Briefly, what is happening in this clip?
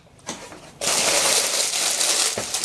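A cardboard LEGO set box being handled and unpacked, with clicks and rattles of loose contents.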